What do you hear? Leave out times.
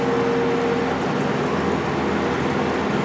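A ferry's engines running steadily under way: an even drone with held tones and a slow, regular throb.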